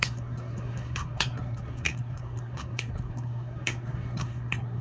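Irregular short wet mouth smacks and clicks, about two a second, from a dog licking close to a person's face or from kissy noises made at it, over a steady low hum.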